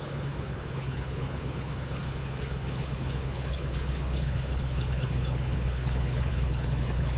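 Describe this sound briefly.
The 1997 Ford F350's 5.8-litre V8 gas engine idling steadily.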